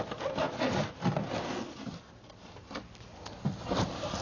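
Loose items being rummaged through and handled in a car: irregular knocks and clatter with rubbing and scraping in between.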